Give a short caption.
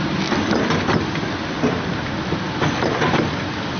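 Automatic soap wrapping and packing machine running: a steady motor hum with frequent clicks and knocks from the mechanism as wrapped bars are pushed along.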